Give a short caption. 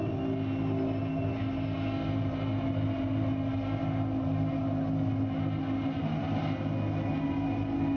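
A live band playing a dark, droning ambient passage of sustained low tones and chords.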